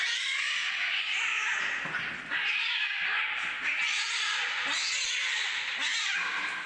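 Two domestic cats fighting: loud, harsh screeching and yowling in a few long stretches with brief breaks, fading near the end.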